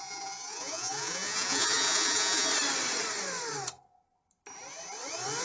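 Brushed DC motor of a Ferrex 20 V cordless drill, bare on the bench, driven through its variable-speed trigger switch: its whine rises as the trigger is squeezed, eases back down, then stops abruptly about three and a half seconds in as the trigger is released and the switch contacts short the motor to brake it. About half a second later it spins up again with a rising whine.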